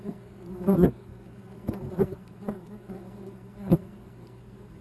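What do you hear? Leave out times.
Wasps buzzing right at the camera, a steady close drone with several sharp knocks as they strike the camera housing. The wasps are defending their nest and attacking the camera.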